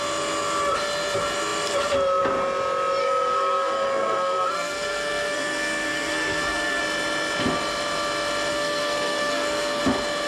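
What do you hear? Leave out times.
Electric motor and hydraulic pump of a homemade log splitter running with a steady whine while the ram drives a log through the wedge. The whine's pitch drops and recovers a few times, and a few sharp knocks are heard.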